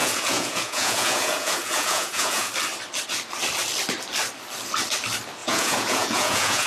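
Plastic packaging crinkling and rustling as it is torn open and handled by hand, with many short crackles; it gets louder about two-thirds of the way in.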